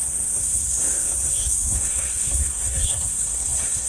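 Cicadas droning in one steady high-pitched note, with faint footsteps on a paved road underneath.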